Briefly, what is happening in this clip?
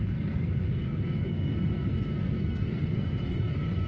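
Steady jet engine and airflow noise inside the cabin of a Boeing 737 in flight, heard from a window seat beside the engine: a loud low rumble with a few steady high whining tones over it.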